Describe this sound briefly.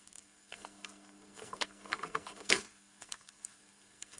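Small metal screws clinking and rattling as they are handled and picked up off a wooden tabletop.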